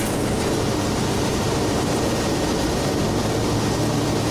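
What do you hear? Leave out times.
2002 Blue Bird 40-foot transit bus with a Cummins ISC inline-six diesel running, heard from inside the passenger cabin.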